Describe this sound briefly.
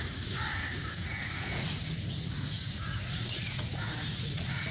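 Outdoor ambience of birds cawing over a steady high, evenly pulsing chirp of insects.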